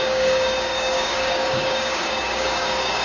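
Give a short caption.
Eureka RapidClean Pro cordless stick vacuum switched on.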